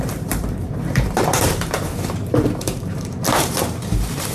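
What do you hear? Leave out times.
Foil trading-card pack wrappers crinkling and tearing.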